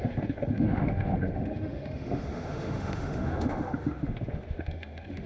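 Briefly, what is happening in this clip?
Muffled underwater sound through an action camera's waterproof housing: a steady low rumble with gurgling scuba exhaust bubbles.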